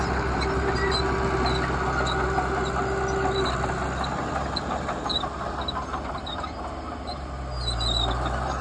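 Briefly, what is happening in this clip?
Komatsu D31P crawler bulldozer's diesel engine working.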